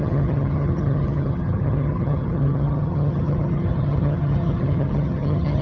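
Steady low engine rumble of a vehicle running, with an even hum and no changes in pitch or level.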